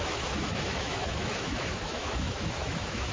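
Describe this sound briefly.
River rapids rushing and splashing around a wooden river boat, with wind buffeting the microphone.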